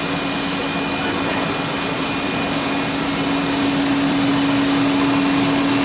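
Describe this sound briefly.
Small maize flour milling line running: electric motors, roller mill and a centrifugal blower making a loud, steady machine drone with one constant hum.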